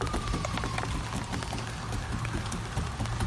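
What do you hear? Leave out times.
Light rain pattering as scattered irregular ticks, mixed with the soft dabbing of a bristle brush stippling polyester resin into glass-fibre matting.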